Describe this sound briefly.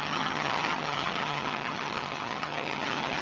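Steady clattering and rattling of a chase on the move: an early open motor car and a horse-drawn carriage with its wheels on cobblestones.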